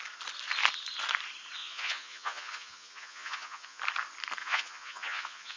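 Footsteps of a person walking at a steady pace on a dirt track, a series of short scuffing steps.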